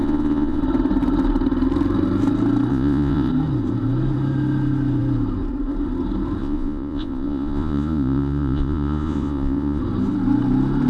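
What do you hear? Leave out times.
Small motorcycle engine pulling away and picking up speed, its pitch climbing and dropping several times as it revs and eases off.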